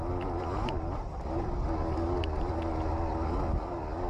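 Off-road motorcycle engine running as the bike is ridden up a rough track, its pitch rising and falling with the throttle, a brief dip about a second in. Low wind rumble on the helmet-mounted microphone and a few sharp ticks run under it.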